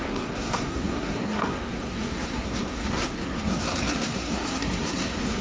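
Light rustling and a few soft clicks as a new spindle bearing is taken out of its cardboard box and wrapping, over a steady low shop hum.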